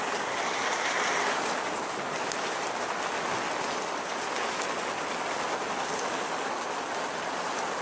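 Steady rain falling on the roof of a ger, an even hiss, with one sharp click about two seconds in.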